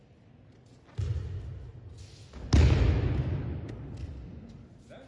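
Two heavy thuds of a body landing on a training mat, about a second and a half apart, the second louder, each dying away slowly in the echo of a large hall.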